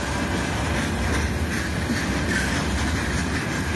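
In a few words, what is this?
freight train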